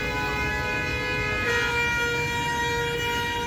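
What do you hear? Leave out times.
Heavy street traffic with vehicle horns honking over a steady rumble of engines.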